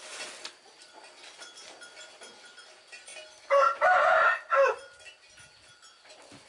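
A rooster crowing once, about three and a half seconds in: a loud pitched call in three parts lasting just over a second.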